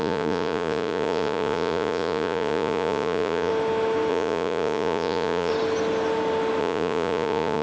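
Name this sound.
ship machinery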